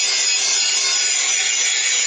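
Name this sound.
angle grinder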